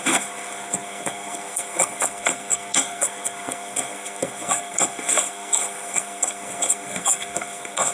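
Cotton bud wet with acetone rubbed and scrubbed over a circuit board, cleaning off leaked capacitor residue and corrosion: faint scratching and rubbing with scattered small clicks, a sharper click about two and a half seconds in, over a faint steady hum.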